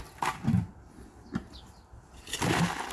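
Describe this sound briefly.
Rustling, scraping and a few dull knocks as a large kalanchoe is worked out of its pot and its root ball set down in a cardboard box.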